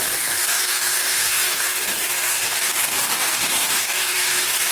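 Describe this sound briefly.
Battery-powered mini chainsaw.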